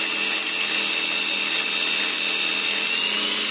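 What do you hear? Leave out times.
Singer 301A sewing machine's motor running under the foot pedal, spinning the bobbin winder, whose rubber tire is pressed against the disengaged flywheel.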